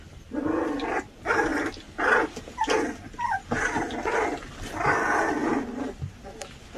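Several 20-day-old goldendoodle puppies growling and whining at play, in a string of short cries that tails off near the end.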